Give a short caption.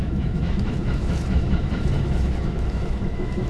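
JR Joban line commuter train heard from inside the car as it pulls out of the station and picks up speed: a low running rumble that grows steadily louder.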